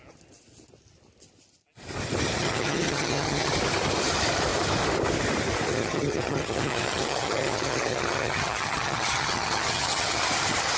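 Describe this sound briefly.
Wind buffeting the microphone over waves breaking on a shingle shore.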